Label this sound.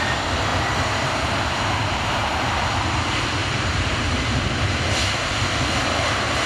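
jet engine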